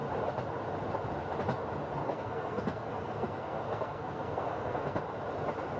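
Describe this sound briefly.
KiHa 40 diesel railcar running along the line: a steady rumble of the wheels on the track, with irregular clicks from the rails throughout.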